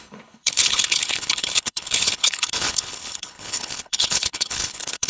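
Plastic packaging and bubble wrap crinkling and rustling as items are unwrapped by hand. It starts about half a second in and comes in choppy stretches that cut off abruptly several times.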